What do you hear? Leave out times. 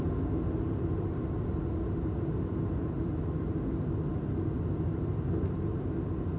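Inside the cabin of an Airbus A220 airliner in flight during the descent.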